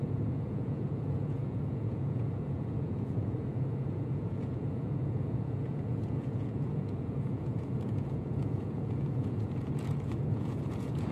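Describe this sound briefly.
Steady low drone of airliner cabin noise, the engines and airflow heard from a window seat.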